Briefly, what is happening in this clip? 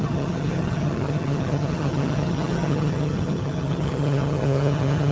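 Suzuki GSX-S1000's inline-four engine running under way at a steady cruise, heard from on board.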